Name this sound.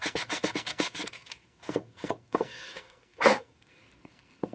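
sanding block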